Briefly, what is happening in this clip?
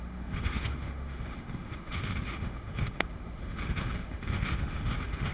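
Open-sided tour Jeep driving on a paved road: a steady rumble of engine and tyres, with wind noise on the microphone.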